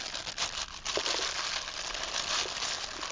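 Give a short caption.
Thin plastic glove crinkling and rustling as a gloved hand pulls boiled chicken legs apart.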